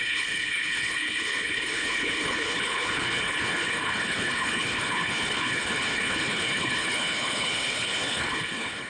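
Hydrogen peroxide rocket thrusters of NASA's Mighty Eagle robotic prototype lander firing in a steady loud hiss as it descends onto its landing pad. The sound fades out near the end.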